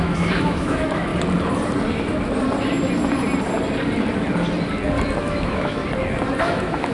Ulitsa Uritskogo, Irkutsk, Irkutskaya oblast', Russia - Binaural soundwalk: Shopping street
From one end of the pedestrian street to the other. Interference of attention grabbing sounds. Megaphones, loudspeakers footsteps, voices. Recorded with Tascam DR-07 plus Soundman OKM Klassik II.
23 October 2015